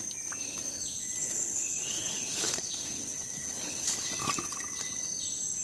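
A steady, high-pitched insect chorus, with a few short knocks and rustles as the wire-mesh fish trap is handled in the stream.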